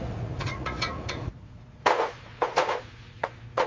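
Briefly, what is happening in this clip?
Workshop handling sounds: scattered clicks, knocks and scrapes of metal parts and tools over a steady low hum.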